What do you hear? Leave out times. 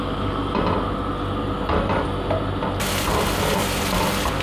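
Sliced onions sautéing in oil in a nonstick wok, a silicone spatula stirring and scraping through them with a few soft knocks against the pan over a light sizzle.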